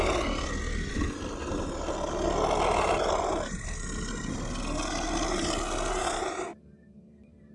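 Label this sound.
roar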